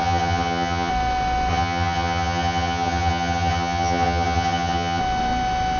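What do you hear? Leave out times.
Steady electrical hum: one constant high tone with fainter higher tones above it, over an even background hiss. Nothing else stands out.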